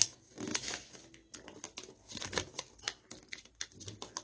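Origami colour paper rustling and crinkling under the fingers as it is folded and its creases pressed flat, in faint, short, irregular scrapes.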